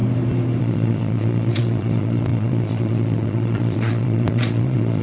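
A few short, light rasps of a flat metal file scraping burrs off a thin styrene plastic part, one about one and a half seconds in and a cluster near the end, over a steady low hum.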